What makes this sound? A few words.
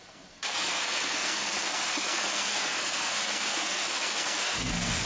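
waterfall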